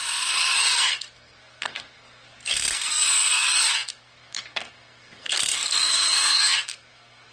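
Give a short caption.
Milwaukee M18 Fuel 1/2-inch cordless impact wrench with a 5.0 battery running on a wheel's lug nuts in four short runs, each winding down in pitch as it stops. Small clicks come between the runs.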